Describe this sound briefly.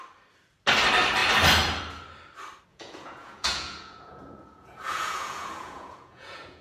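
A lifter breathing hard through a set of heavy barbell bench press reps: several loud, forceful exhalations that start abruptly.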